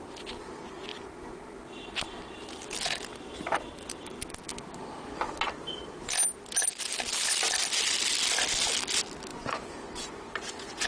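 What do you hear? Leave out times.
Small metal parts clinking and knocking on a wooden base.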